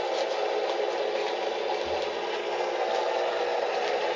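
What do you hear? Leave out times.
Above-ground pool filter pump running steadily, a continuous whirring hum with no change in pitch or level, after the air has been bled from the lines.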